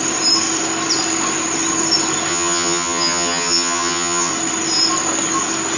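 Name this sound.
insects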